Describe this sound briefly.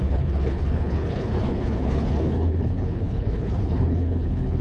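A boat engine running steadily at low speed, with water and wind noise.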